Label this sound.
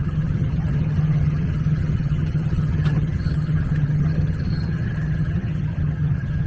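scooter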